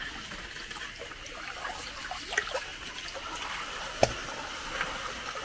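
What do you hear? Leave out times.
A paddle stirring and dipping in shallow swamp water, with gentle splashing and lapping.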